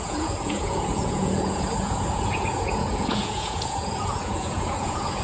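Insects chirring in a steady, unbroken high drone, with one sharp click a little over three seconds in.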